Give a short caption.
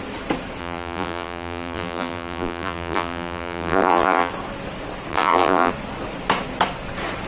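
Hard plastic casing of a surge protector strip and a screwdriver being handled on a hard floor.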